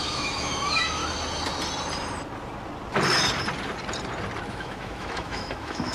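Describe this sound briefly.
Dragline excavator at work: a steady mechanical drone of its engine and winches.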